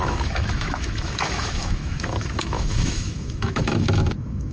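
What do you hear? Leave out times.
Hooked smallmouth bass splashing at the surface beside a kayak as it is reeled in, over steady wind rumble on the microphone.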